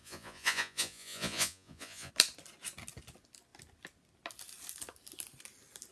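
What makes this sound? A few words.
plastic packaging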